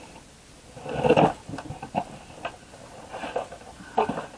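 Cardboard subscription box being opened and its contents handled. About one and a half seconds in there is one loud scrape or rustle of cardboard, then light rustling and small taps as a card is drawn out.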